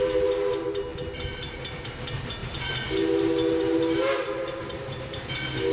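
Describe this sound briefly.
Chime steam whistle of steam locomotive No. 40 blowing a three-note chord in the grade-crossing signal.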